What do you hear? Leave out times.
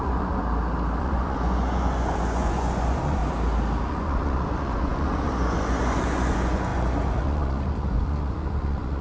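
Mazda Miata's four-cylinder engine and road noise heard from the open cockpit with the top down: a steady drive with a low wind rumble.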